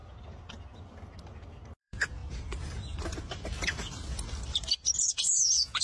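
Young macaque squealing in shrill, wavering cries over the last second or so. Before that come scattered rustling and clicking sounds.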